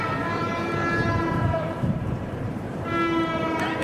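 Horns sounding long held blasts, one from the start to about halfway and a shorter one near the end, over a steady low rumble.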